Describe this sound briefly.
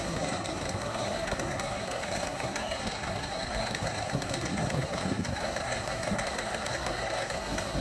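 Crawler bulldozer's diesel engine running under load as the blade pushes soil, a dense low rumble with a steady high whine over it.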